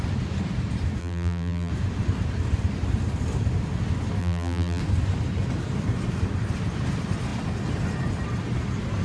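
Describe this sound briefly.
Mixed freight cars of a passing Norfolk Southern freight train rolling by: a steady low rumble of steel wheels on the rails.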